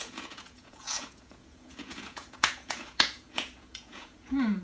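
Close-up chewing of a crunchy snack: irregular sharp crunches, several in quick succession, then a short falling hummed 'mm' near the end.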